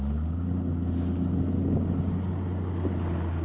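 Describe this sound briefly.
An engine idling steadily.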